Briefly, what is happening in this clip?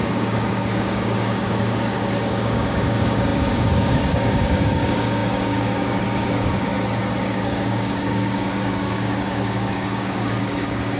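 Steady electrical hum of a powered-up CNC lathe's control cabinet with its FANUC drive modules: several steady tones over a constant hiss.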